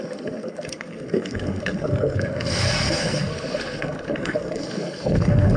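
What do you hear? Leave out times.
Scuba diver breathing through a regulator underwater: a short hiss on each inhale.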